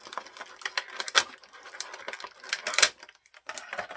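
Clear plastic blister packaging crinkling and crackling as an action figure is worked free of it, a run of irregular sharp snaps with two louder ones about a second and a half and three seconds in.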